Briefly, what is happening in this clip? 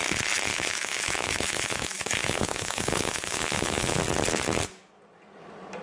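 Wire-feed welder's arc crackling steadily as steel brackets are welded onto a truck frame.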